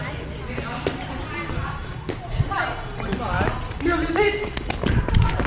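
Sharp knocks of a shuttlecock (đá cầu) being kicked back and forth in a rally, single strikes about a second and two seconds in, then a quick cluster of strikes near the end.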